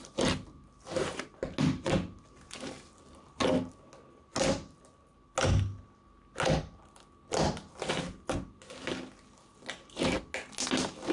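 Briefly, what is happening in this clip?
Crunchy slime squeezed, poked and stretched by hand.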